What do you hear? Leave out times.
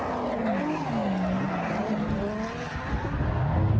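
Drift cars sliding through a corner at full throttle: engines revving up and down again and again, with tyre squeal and the rush of spinning tyres.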